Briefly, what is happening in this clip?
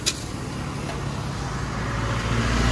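Busy street ambience: vehicle engines run steadily under background voices.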